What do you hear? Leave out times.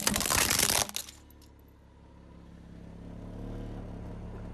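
Car tyre rolling over and crushing hollow plastic toys and a packet of crunchy cereal.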